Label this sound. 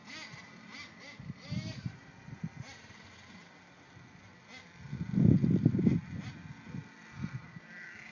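RC nitro engine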